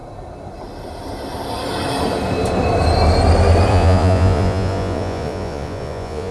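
EMD WDP4D diesel locomotive (16-cylinder two-stroke engine) passing close by at speed, its engine rumble swelling to a peak about three and a half seconds in, followed by its passenger coaches rolling past with high-pitched squealing that slides in pitch.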